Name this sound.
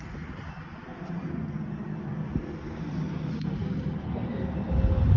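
engine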